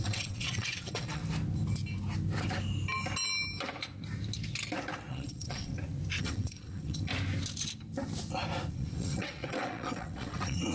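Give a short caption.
Old engine oil draining from a Toyota Prius's sump into a plastic drain pan, with frequent small clinks and scrapes of tools and the pan being handled.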